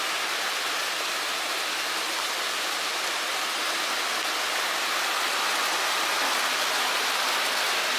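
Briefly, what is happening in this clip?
Several HO scale model trains running at once on a layout: a steady rushing clatter of small metal wheels on track and the trains' motors, with no single sound standing out.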